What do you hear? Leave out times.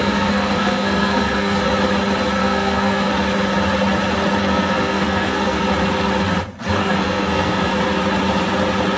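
Personal blender motor running steadily, grinding dried prunes and apples into a thick jam.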